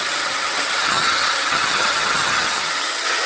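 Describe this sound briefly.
Angle grinder running steadily under load, cutting into a steel trailer-hitch beam: a constant high whine over a broad hiss.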